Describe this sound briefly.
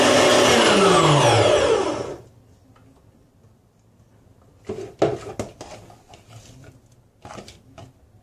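Electric meat grinder running, grinding a last piece of bread through to clear out the mince.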